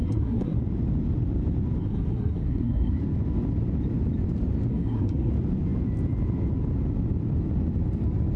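Loud, steady low rumble of a Boeing 787 Dreamliner's engines and airflow heard inside the cabin during the climb just after takeoff.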